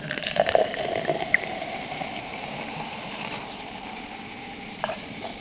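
Lemonade being poured into a glass: a steady pour with a fizzing hiss, and a light click about five seconds in.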